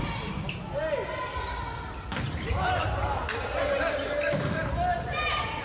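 Volleyball play on an indoor court: the ball is struck with several sharp hits spread through the moment, with players' voices calling out around them.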